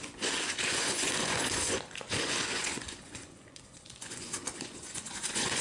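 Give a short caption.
A white wrapping sheet crinkling and rustling in the hands as it is pulled off a camera, in irregular bursts.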